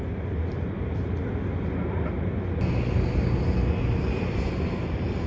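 Amtrak California passenger train standing at the platform: the steady low rumble of its diesel locomotive running. About two and a half seconds in, a steady hiss joins suddenly and the rumble grows slightly louder.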